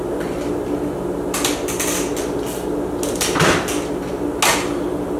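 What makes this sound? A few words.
crutches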